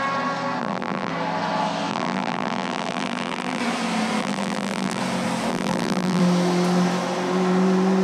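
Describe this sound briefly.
1300 cc touring-car engines at racing speed on a wet circuit.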